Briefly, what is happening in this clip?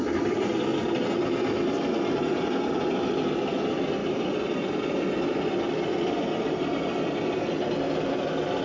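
Traxxas TRX-6 Mercedes-Benz G 63 AMG 6x6 RC crawler's electric motor and gearbox whining as it crawls over rock and sand, the pitch rising and falling slowly with the throttle.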